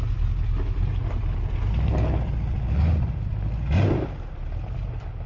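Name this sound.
truck engine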